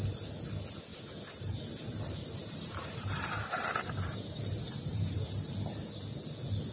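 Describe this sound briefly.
Steady high-pitched chorus of insects, crickets or cicadas, over the soft clicks and smacks of kittens eating from a bowl.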